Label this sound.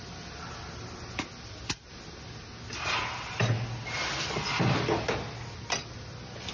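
machinery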